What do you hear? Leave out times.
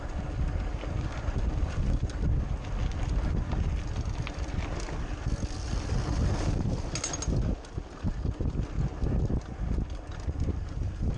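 Mountain bike ridden over a bumpy dirt track, with wind buffeting the camera microphone and the bike rattling and knocking over the ruts.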